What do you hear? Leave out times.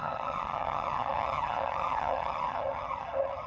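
Emergency vehicle siren.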